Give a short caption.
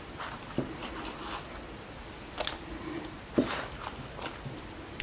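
Cubes of cooked chicken breast being added to a crock pot on top of vegetables: soft, irregular taps and clicks of food and utensil against the pot, with a few sharper knocks.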